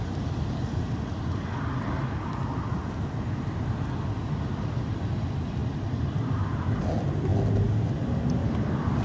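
Steady engine and road rumble of a moving local bus heard from inside the cabin, low and continuous, swelling slightly toward the end as traffic passes alongside.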